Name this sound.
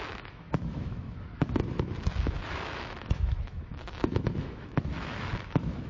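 fireworks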